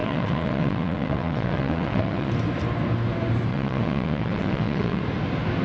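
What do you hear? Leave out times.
A Boeing 777-200ER's twin turbofan engines at takeoff thrust during the takeoff roll: a loud, steady jet noise.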